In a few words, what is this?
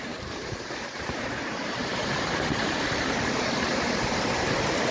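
waterfall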